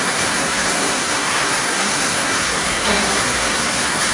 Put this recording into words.
Rain on the skylight next to Villa Arson's Internat kitchen where you can hear some people cooking. Il pleut comme les vaches qui pissent sur le fenêtre de l'Internat de Villa Arson, à côté du cuisine où les gens font leur repas.